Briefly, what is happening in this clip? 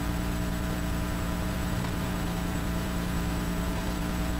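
Steady electrical mains hum with faint hiss in the audio feed.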